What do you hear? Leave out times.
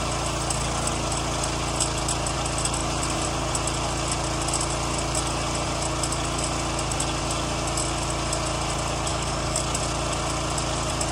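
Pressure washer's small engine running steadily, with the hiss of the high-pressure water jet spraying against vinyl siding.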